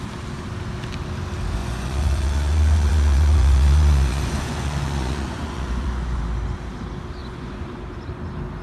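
A car driving past, its low engine and tyre rumble swelling about two seconds in and dying away by about seven seconds, over a faint steady hum.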